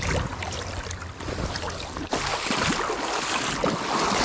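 Shallow creek water running and splashing around a landing net held in the current, with a brief break a little over halfway through.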